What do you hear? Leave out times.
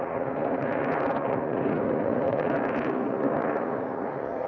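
Twin-engine jet noise from an F-22 Raptor's two turbofans in a low aerobatic pass.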